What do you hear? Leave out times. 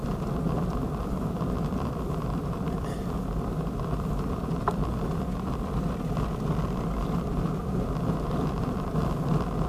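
Steady rumble of bicycle tyres rolling on asphalt, mixed with wind noise on a handlebar-mounted camera.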